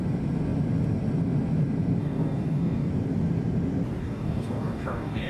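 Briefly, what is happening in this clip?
Jet airliner engines at takeoff power, heard inside the cabin as a loud, steady rumble with a faint steady whine through the takeoff roll and climb-out.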